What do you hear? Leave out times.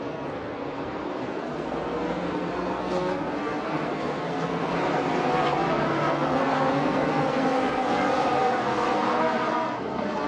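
A pack of GT race cars at speed, many engine notes overlapping at once.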